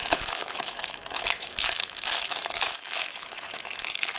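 Clear plastic wrapper of a trading-card promo crinkling as hands pull the package open, a run of quick irregular crackles.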